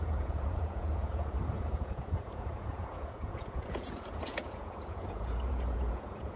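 Wind rushing and buffeting the microphone with a low rumble in an open-top, doorless Jeep as it drives along. A few faint clicks about halfway through.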